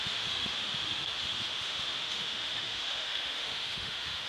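Heavy rain pouring onto a flooded street, an even, steady hiss, with a car splashing through the floodwater near the start.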